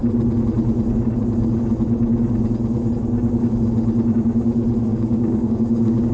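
A steady low rumbling drone made of several held tones, unbroken and unchanging.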